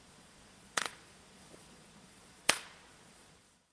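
Two sharp slaps about a second and a half apart, the second louder and crisper than the first.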